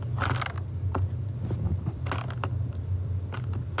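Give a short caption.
Small bird feeding at a window feeder: an irregular scatter of sharp clicks and taps as it picks at seeds on the feeder.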